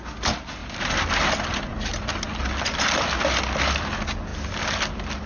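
Aluminium-foil vacuum packaging bag crinkling and crackling as it is gathered and folded by hand, with two sharp clicks about half a second apart at the start.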